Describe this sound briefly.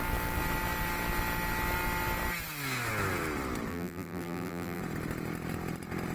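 Tanaka 21cc two-stroke brush-cutter engine running.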